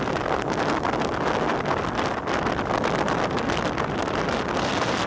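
Strong storm wind buffeting the microphone in a steady, fluttering rush, over the wash of rough surf breaking on the beach.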